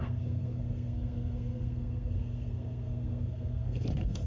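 Steady low rumble and hum of room background noise, then a few knocks and bumps from the camera being handled near the end.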